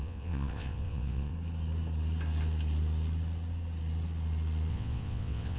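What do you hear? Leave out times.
Tata Hitachi EX130LC excavator's diesel engine running steadily, its note rising and falling as the machine works under load.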